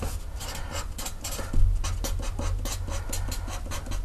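Black marker pen writing block capitals on a sheet of paper: a quick, continuous run of short strokes, over a faint steady low hum.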